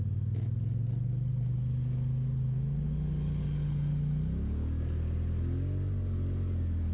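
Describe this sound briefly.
ATV engine running under way on a muddy trail.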